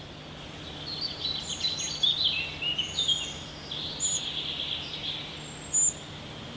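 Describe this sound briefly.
Small birds chirping and calling in woodland: many short, high chirps come and go in clusters.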